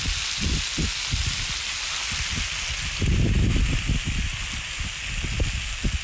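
Lamb pieces sizzling in rapeseed oil on a hot iron griddle plate over charcoal, a steady hiss. Irregular low thumps run underneath, with a louder low rumble about halfway through.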